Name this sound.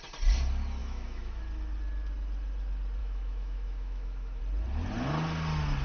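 car engine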